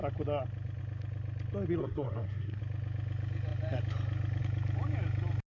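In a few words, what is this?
excavator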